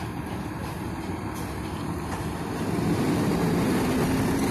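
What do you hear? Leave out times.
Fire engine's diesel engine pulling away under load.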